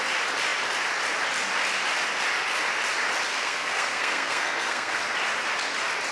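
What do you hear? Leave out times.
Congregation applauding steadily.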